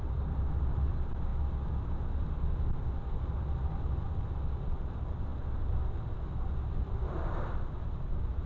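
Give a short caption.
Steady low rumble of engine and tyres heard from inside a vehicle driving on a wet highway.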